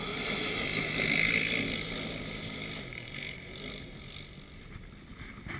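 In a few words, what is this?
ATV engine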